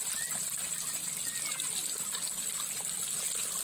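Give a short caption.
Shallow water trickling and running steadily, with a steady high hiss over it.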